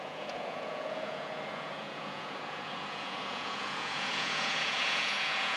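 A steady rushing engine noise that grows steadily louder, as of a motor-driven machine drawing closer.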